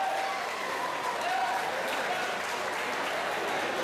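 Crowd applauding steadily, with voices calling out over the clapping.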